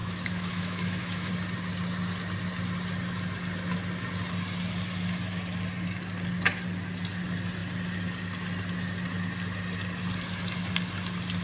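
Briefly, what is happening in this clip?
Chopped bacon and sausage sizzling in butter in a pot, a steady hiss over a low hum.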